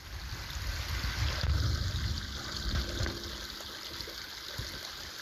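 Steady rushing of running water, with a low rumble underneath and a few faint clicks.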